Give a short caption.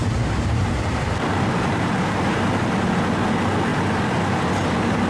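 Running noise of a JR Shikoku 8000 series electric express train heard from inside as it pulls into a station: a steady rumble with a faint hum.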